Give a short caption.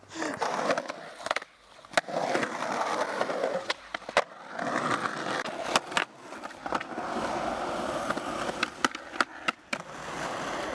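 Skateboard wheels rolling on concrete.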